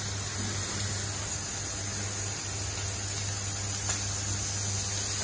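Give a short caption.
Bialetti moka pot on an induction hob hissing steadily as the water heats, slowly getting louder, over a low steady hum.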